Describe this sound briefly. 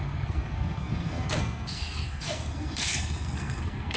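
Fire engine's diesel engine idling with a steady low rumble. Several short sharp cracks and hisses break in at irregular intervals.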